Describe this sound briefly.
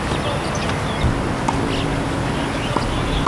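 Scattered sharp knocks of a tennis ball, struck by rackets and bouncing on a hard court.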